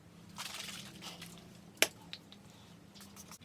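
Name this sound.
hair dryer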